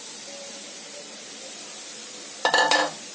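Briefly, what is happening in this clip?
Wooden spatula scraping crumbled jaggery off a ceramic plate into a pan of grated coconut, over a steady low hiss.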